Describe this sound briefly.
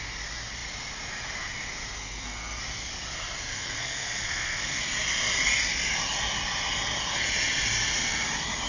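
Steam cleaner jetting steam onto a car's dashboard, a steady hiss that swells and dips as the jet moves, over a low rumble.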